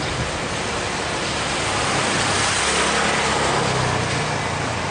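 A motor vehicle passes close by on the street, its engine and tyre noise rising to a peak about three seconds in and then fading, over steady street background.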